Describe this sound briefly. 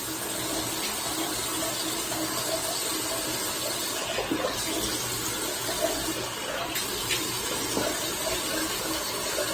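Bathroom sink faucet running steadily, water pouring into the basin while a face mask is rinsed off.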